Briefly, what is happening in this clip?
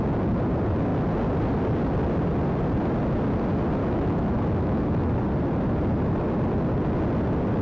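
Steady loud rushing noise from the onboard action camera of a Multiplex EasyStar RC model plane in flight.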